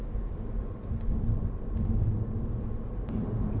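Steady low rumble of road and engine noise heard from inside the cabin of a Honda Odyssey (RB3) minivan driving along.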